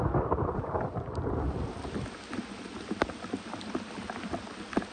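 A loud thunderclap rumbling for about two seconds and dying away, followed by steady rain with scattered drops ticking close by.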